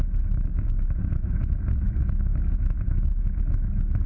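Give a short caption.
Polaris 900 side-by-side driving steadily along a bumpy dirt road: a constant engine drone mixed with wind noise on the hood-mounted microphone, and many small ticks and knocks throughout.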